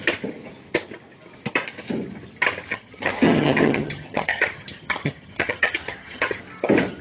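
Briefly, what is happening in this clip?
Whole coconuts knocking against each other as they are picked from a pile and dropped into a woven basket: many short, sharp knocks at an uneven pace, with a few longer, rougher stretches.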